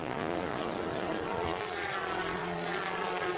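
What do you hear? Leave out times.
Endurance racing cars passing one after another at full race pace, their loud engine notes overlapping and each falling in pitch as the car goes by.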